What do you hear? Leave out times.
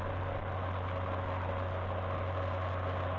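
John Deere 7710's 8.1-litre six-cylinder diesel engine running under load as the tractor pulls a deep reversible plough through the soil, holding a steady pitch throughout, with a few faint clicks.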